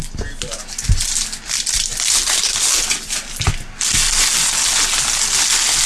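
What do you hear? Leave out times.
Foil trading-card pack wrapper crinkling and crackling in the hands as it is worked open.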